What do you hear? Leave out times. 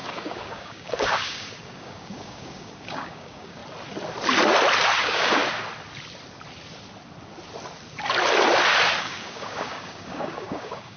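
Small ocean waves breaking and washing up a sandy shore.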